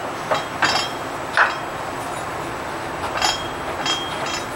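Metal parts clinking as a torque converter driver is fitted onto a small engine's crankshaft: about six short, ringing clinks, the loudest about one and a half seconds in.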